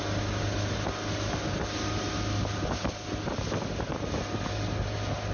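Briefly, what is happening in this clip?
Motorboat under way: its engine holds a steady hum while wind buffets the microphone.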